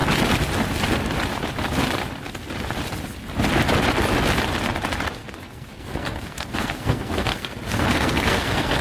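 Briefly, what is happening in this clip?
Strong wind gusting against a tent.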